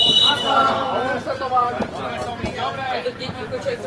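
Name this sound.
whistle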